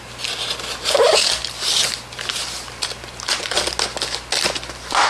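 Packing tape being picked at and peeled off a cardboard box, with crinkling and tearing rustles. Three short, sharp clicks come in the second half, the last and loudest near the end.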